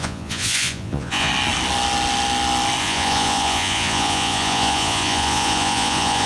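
A few knocks as a bucket is set down, then about a second and a half in a small electric spray pump switches on and runs steadily with an even whine, drawing liquid from the bucket through its hose.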